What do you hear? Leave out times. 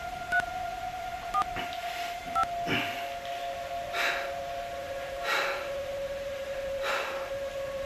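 Mobile phone keypad beeps as a number is dialled.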